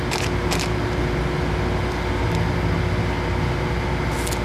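Steady background hum and hiss, with a few short crinkles of a clear plastic zip-lock bag being handled near the start and again near the end.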